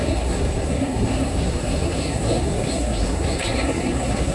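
Outdoor ambience with a steady low rumble, and a bird calling a quick run of short, arched chirps, about four a second, through the middle. A faint high steady tone runs underneath, and there is a single click about three and a half seconds in.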